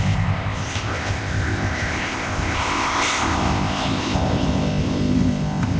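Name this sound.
hum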